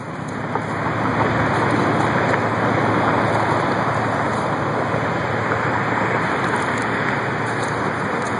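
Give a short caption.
Steady rush of wind on the microphone.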